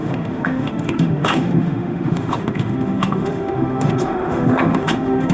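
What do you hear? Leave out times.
A hand squeezing and mashing soft roasted mango pulp in water in a steel bowl: wet squelching with irregular small clicks, making a mango drink.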